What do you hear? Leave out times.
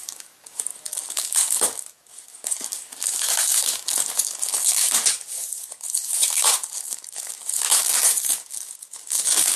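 Plastic courier mailer being torn open and crumpled by hand: irregular crinkling and tearing of thin plastic, in stretches broken by short pauses.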